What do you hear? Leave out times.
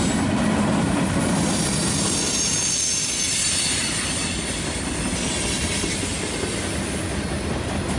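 Freight train's tank cars rolling slowly past on a curve, steel wheels rumbling along the rails, with a high wheel squeal that comes and goes as the flanges grind against the curved rail.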